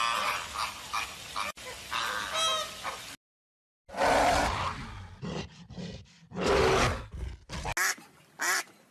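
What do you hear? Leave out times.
A run of separate animal calls.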